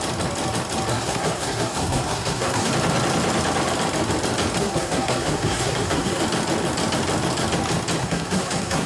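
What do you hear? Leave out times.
CNY E900 computerized embroidery machine stitching a design, its needle running in a fast, even rhythm over a steady motor whine.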